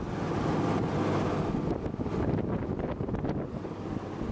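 Fasco condenser fan motor in a Lennox Elite heat pump outdoor unit running steadily, its blade pushing air that buffets the microphone, with a few light ticks about halfway through. The motor runs, though the unit is a bit busted.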